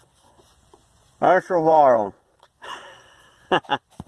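A man's wordless voice, one drawn-out gliding sound about one and a half seconds in, followed by a sniff and a couple of sharp clicks near the end.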